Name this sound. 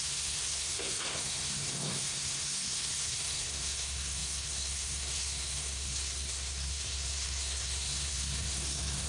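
frying meat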